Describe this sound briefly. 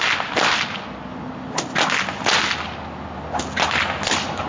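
An 8-foot, 12-plait cowhide bullwhip cracking in a fast figure eight.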